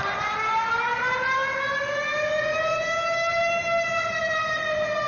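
Malaysian emergency alert siren: one continuous blaring tone, rich in overtones, that rises slowly in pitch for about four seconds and then sags slightly.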